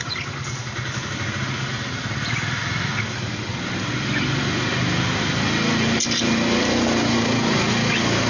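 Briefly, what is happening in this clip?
Budgerigars chirping and chattering over a steady high hiss.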